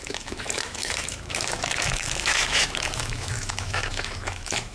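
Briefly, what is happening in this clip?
A person biting into and chewing a sausage wrap close to the microphone: irregular wet chewing and mouth clicks, with a few louder bites.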